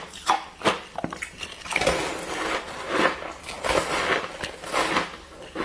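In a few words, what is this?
ice chewing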